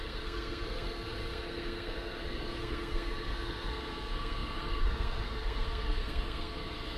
坂里水庫, Beigan Township - Next to the reservoir
In the mountains, Next to the reservoir, Noise from power plants